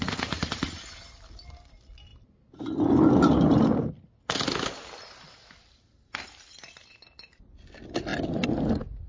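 Glass bottles and jars smashing in a series of sudden crashes, about one every one to two seconds, each followed by a clatter of falling shards.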